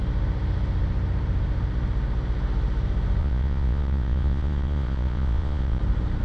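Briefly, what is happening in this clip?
Car engine idling, a steady low hum.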